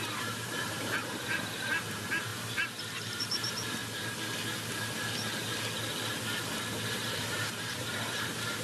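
Birds calling with short honking calls, about two or three a second through the first three seconds, over a steady hiss of background noise. After that only the hiss is left.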